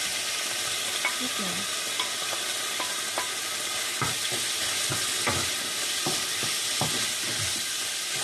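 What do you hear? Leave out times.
Sliced onions and garlic sizzling in hot oil in a nonstick pan, stirred with a wooden spatula that clicks and scrapes against the pan.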